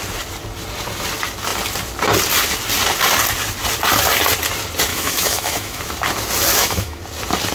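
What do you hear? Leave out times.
Plastic stretch-wrap film being pulled and peeled off a parcel by hand, crinkling and crackling in irregular bursts with occasional tearing.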